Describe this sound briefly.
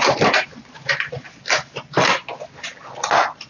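A box of trading cards being opened by hand and its packs handled: a run of irregular crinkling, tearing and rustling of cardboard and wrapper.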